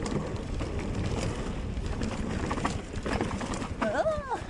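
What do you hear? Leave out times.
Mountain bike rolling along a dirt singletrack: steady tyre and trail noise that rises and falls with the terrain, with wind on the microphone.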